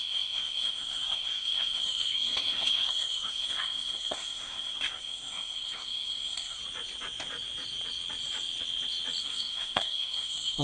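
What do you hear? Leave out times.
Steady night chorus of crickets and other insects.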